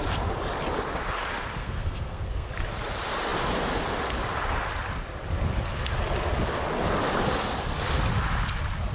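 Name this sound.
waves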